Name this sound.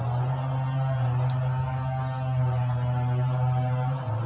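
hum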